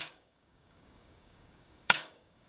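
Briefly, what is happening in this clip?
Shotgun fired at flying doves.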